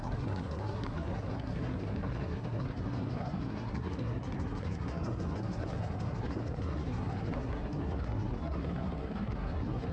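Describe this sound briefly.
Titanium Gyro gyroplane in cruising flight, heard from its cockpit: a steady drone of engine and rotor mixed with rushing wind noise, even throughout.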